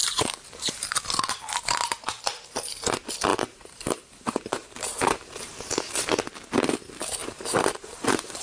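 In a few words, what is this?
ice chewing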